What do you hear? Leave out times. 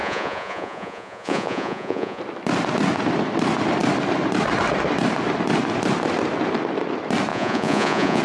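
Aerial fireworks display.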